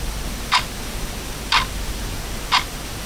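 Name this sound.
clock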